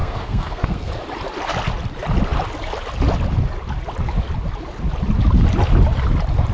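Wind buffeting the microphone in uneven gusts, over small waves lapping and washing at the water's edge.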